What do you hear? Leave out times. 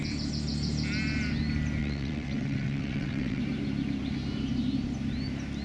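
Quad bike engine running steadily, with many birds calling over it in short chirps and trills.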